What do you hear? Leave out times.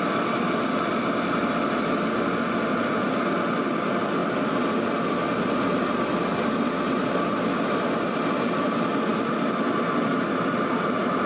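Inside-cabin sound of a Lockheed L-188 Electra's four Allison 501 turboprop engines running steadily, with the aircraft low on approach and its flaps lowered. It is a steady drone of several held engine and propeller tones over a rush of air, with no change in pitch or loudness.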